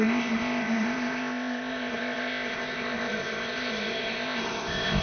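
Hydraulic metal chip baler's motor and pump running with a steady hum: one held tone with fainter tones above it. Near the end a few low knocks and rumbles join in.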